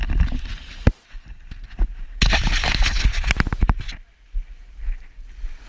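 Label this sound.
water sloshing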